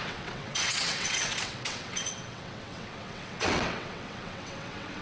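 Knocks and rattles of car body panels, then one loud slam about three and a half seconds in as the hood of a 2018 Camaro ZL1 is shut.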